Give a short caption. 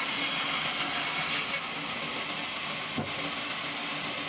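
Sawmill band saw running steadily as its blade cuts lengthwise through a log, a continuous hiss of sawing over the machine's drone.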